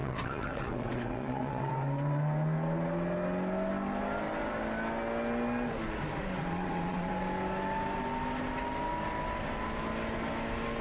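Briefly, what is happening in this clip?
Race car engine heard from inside the cabin under hard acceleration. The revs dip and flatten early.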